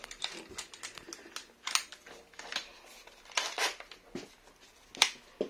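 Irregular small clicks, taps and scraping of a screw with a washer being fitted and driven into the plastic body mount of a Traxxas X-Maxx's unbreakable body. The handling is fiddly because the mount sits right behind the roll bar.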